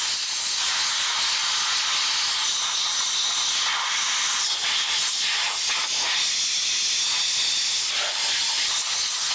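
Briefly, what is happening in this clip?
Compressed air blowing through a blow gun's long nozzle into the bore of a brake caliper.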